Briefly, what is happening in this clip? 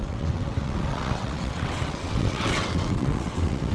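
Engine and road noise of a vehicle moving through city traffic.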